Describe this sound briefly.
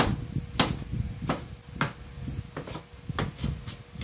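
A cleaver chopping tomatoes on a wooden cutting board.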